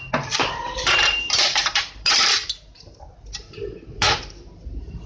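Filled plastic milk bottles being handled, with a few sharp knocks and clatters as they bump against each other and the counter.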